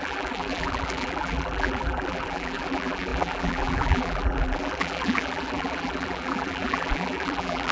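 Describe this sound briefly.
Shallow, clear stream running over rocks with a steady rushing babble, and a few brief splashes and dull bumps from hands scooping the water.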